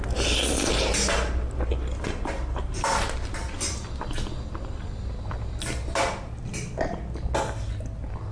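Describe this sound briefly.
Eating rice and curry by hand from a stainless steel plate: fingers scraping and mixing food on the metal, with chewing and mouth sounds.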